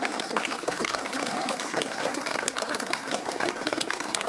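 A small crowd applauding: a dense, irregular patter of hand claps.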